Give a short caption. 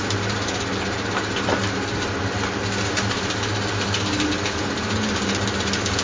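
Sony AIBO robot dog's leg servos whirring and clicking in a fast, even ticking as it walks, over a steady hum.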